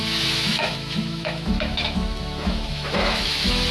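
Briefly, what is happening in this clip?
Diced boiled pork and chicken with onions sizzling in a metal wok while a metal spatula stirs, scraping and clicking against the pan many times.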